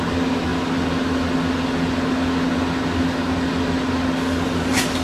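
Steady background hum of a running machine: one constant low tone over an even hiss. A short click comes about four and a half seconds in.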